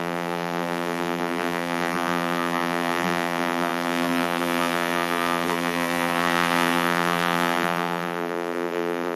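Electric interurban railway car running along the track, heard from on board: a steady rumble of wheels on rail that grows louder in the middle and eases off near the end.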